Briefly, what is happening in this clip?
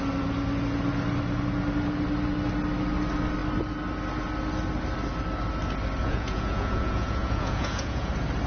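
MAN diesel engine of an Alexander Dennis Enviro 300 bus heard on board while under way, its cooling fan audible, with an engine note that the uploader calls poorly sounding.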